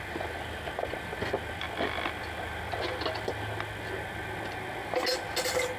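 Scattered light knocks and clinks of metal tools and parts being handled at a workbench. Near the end comes a louder metallic clatter with a short ring, as the workbench's metal cover and chain are moved. A faint low hum runs underneath.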